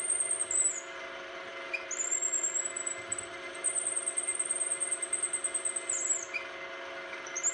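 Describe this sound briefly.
Milling machine spindle running steadily while a drill bit cuts into a phenolic handle.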